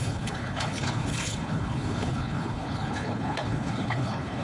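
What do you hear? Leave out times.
Outdoor background noise.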